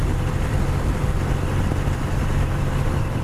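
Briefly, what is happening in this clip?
Norton motorcycle engine running under way, heard from the rider's seat with steady wind and road noise.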